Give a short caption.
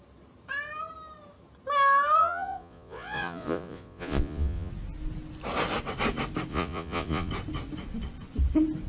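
Domestic cats meowing.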